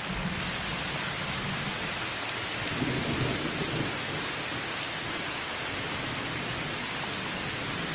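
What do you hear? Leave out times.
Steady rain falling on foliage, with scattered sharp taps of nearby drops.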